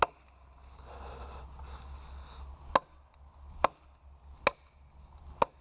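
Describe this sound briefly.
Estwing camper's axe chopping into a log at alternating angles to cut a V-notch, the kind of wedge cut used to fell a tree.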